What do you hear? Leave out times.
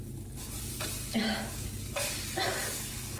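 Banana pancake batter sizzling in a non-stick frying pan over a gas burner.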